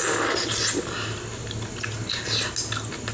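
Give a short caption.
Close-up eating sounds of a person biting and chewing a whole cooked octopus: wet mouth sounds and short sharp bites.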